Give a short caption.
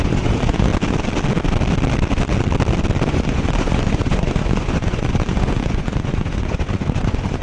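Seat Leon Copa race car at speed, heard onboard as a dense, rough rumble of engine and road noise.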